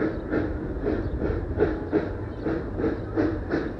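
UP 119 replica steam locomotive working under steam, its exhaust chuffing in an even rhythm of about three beats a second.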